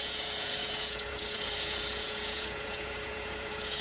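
A lathe tool scraping into the face of a spinning cherry platter, a hissing cut that is strong for about a second, lighter for a while, stops, and comes back strongly near the end, over the steady hum of the lathe motor.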